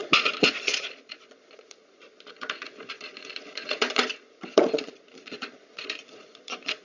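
Irregular clicks and light clatter of plastic and metal parts being handled as hands work at an opened laptop docking station's housing and circuit board, with a short lull about one and a half seconds in.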